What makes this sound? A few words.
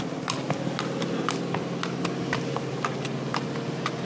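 horse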